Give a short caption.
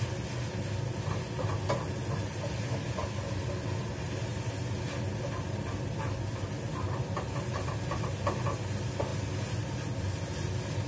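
Food sizzling in a frying pan on a gas stove while a spatula stirs and turns it, with a few sharp clicks of the spatula against the pan. A steady hum runs underneath.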